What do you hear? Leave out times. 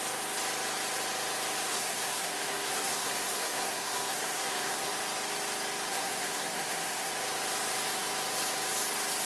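A motor-driven machine running steadily: a constant hum with several fixed tones under an even hiss.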